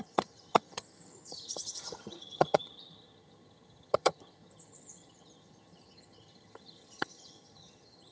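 Small birds chirping in woodland, with a scatter of sharp clicks and taps close by, the loudest in the first second and a few more later.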